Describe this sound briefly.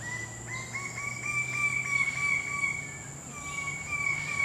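A long, rapid trill of high, evenly pitched calls from a bird or insect.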